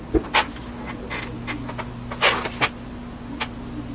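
Sculpting tool scratching and scraping on modeling clay in short, irregular strokes, the longest about two and a half seconds in.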